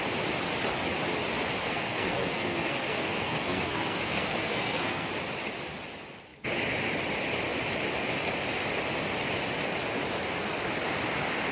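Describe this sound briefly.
Steady rush of water from a rocky mountain stream and small waterfall.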